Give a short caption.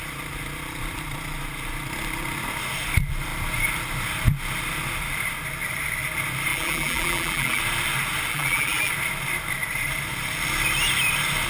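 Honda CRF450X dirt bike's single-cylinder four-stroke engine, heard from an onboard camera, revving up and down as the throttle is opened and closed over a rough dirt trail.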